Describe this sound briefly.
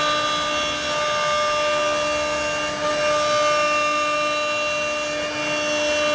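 CNC router spindle whining steadily as its bit cuts a carved relief pattern into a wooden door panel, with the rough noise of the bit chewing through wood.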